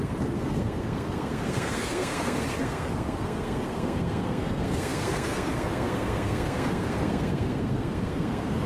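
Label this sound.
sea waves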